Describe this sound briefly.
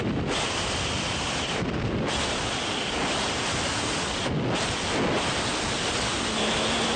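Steady rushing wind buffeting a helmet-mounted camera's microphone during a parachute descent under an open canopy.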